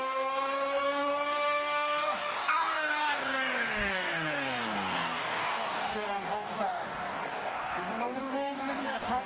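A ring announcer's voice over the arena PA stretching a fighter's name into one long held call that drifts slightly upward and then stops abruptly, followed by a second call that glides steadily down in pitch. The crowd's roar carries on beneath and after it, and a man begins speaking near the end.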